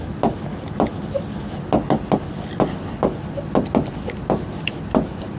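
Pen tip tapping and scratching on the glass of a touchscreen whiteboard as words are handwritten: a string of short, sharp, irregular taps, about three a second.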